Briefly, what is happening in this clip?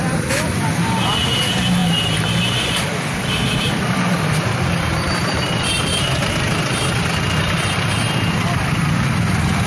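Slow, congested road traffic: engines running with a steady hum of street noise and voices, and vehicle horns honking in short blasts.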